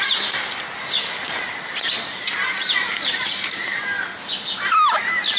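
Beagle puppies squeaking and yipping in play: short high calls throughout, with one louder, falling yelp a little before the end.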